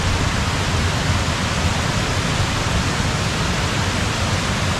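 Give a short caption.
Steady, loud rushing of muddy floodwater flowing fast through a rocky gully.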